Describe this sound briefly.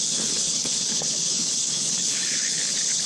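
Steady chorus of crickets and other insects heard as a high, even hiss.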